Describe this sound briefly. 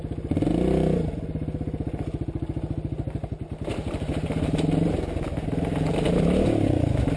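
Motorcycle engine running as the bike is ridden, its pitch rising and falling with the throttle.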